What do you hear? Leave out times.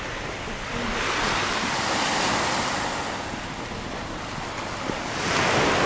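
Sea waves breaking on the shore: a steady wash of surf with two swells that rise and fade.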